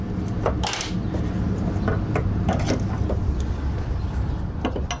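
Several sharp metallic clinks and knocks, the loudest about a second in, as a 2000 Toyota Camry's dog-bone engine mount (torque rod) and its bolts are set by hand into the mount bracket. A steady low hum runs underneath.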